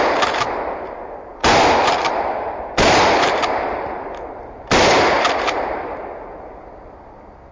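Four shotgun shots fired in fairly quick succession, each a sharp blast followed by a long echoing tail that fades over a second or more. They are fired at a deer run by dogs.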